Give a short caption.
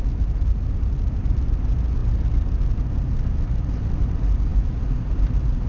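Car engine and road rumble heard from inside the cabin while driving on snow-packed streets.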